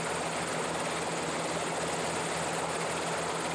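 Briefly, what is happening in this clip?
Small helicopter running on the ground with its rotor turning: a fast, even beat of the blades over a steady engine whine, unbroken and loud.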